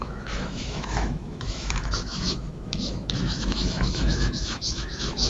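Chalk writing on a chalkboard: faint, quick scratching strokes, most of them from about a second in.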